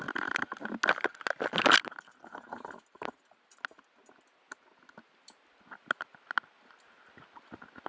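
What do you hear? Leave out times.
Handling noise on a head-mounted underwater camera.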